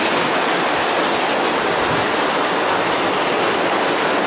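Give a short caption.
Steady rush of sea water churning along the hull of a moving cruise ship, mixed with wind.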